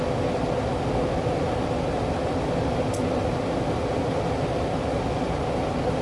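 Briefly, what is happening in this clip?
Furnace and AC air handler blower wheel running at a steady speed, a constant rush of moving air with a steady hum. The blower is in steady state, no longer accelerating.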